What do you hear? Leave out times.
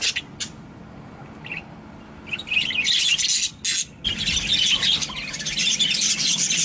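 A flock of budgerigars chattering.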